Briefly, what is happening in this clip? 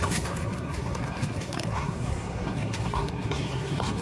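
A Staffordshire bull terrier gnawing on a stick of wood.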